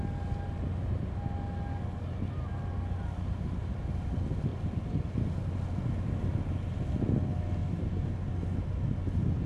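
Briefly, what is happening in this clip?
Steady low engine rumble of a boat on the water, with wind buffeting the microphone and the wash of water.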